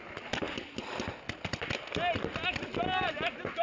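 Paintball markers firing: an irregular scatter of sharp pops, several a second at times. Players shouting across the field from about halfway through.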